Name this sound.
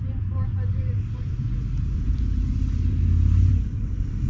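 vehicle engine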